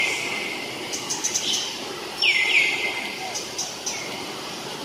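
Outdoor ambience of repeated short bird calls, each sliding down in pitch: one near the start and a pair about two and a half seconds in. They sit over a steady high hiss of insects, with a few faint clicks in between.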